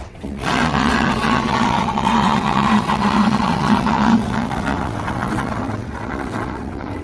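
A motor running steadily with a constant low hum. It starts abruptly about half a second in, then fades gradually over the second half.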